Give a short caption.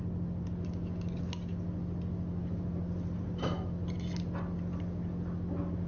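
Scattered light clicks of snail shells and a metal pick knocking together while the cooked snails are picked out, over a steady low hum.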